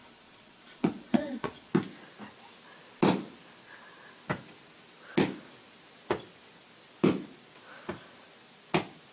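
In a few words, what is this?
tapping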